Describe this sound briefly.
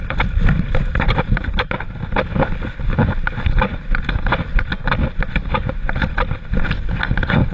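Handling noise from a GoPro HERO3 in its case strapped to a walking dog's back: a steady rumble with many small clicks and knocks as the mount rubs and shifts with the dog's movement.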